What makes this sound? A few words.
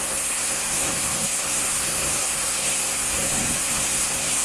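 waterfall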